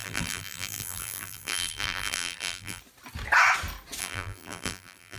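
A dog barks once, a little past halfway, the loudest sound. Around it are the knocks and rustles of a phone being carried and handled on the move.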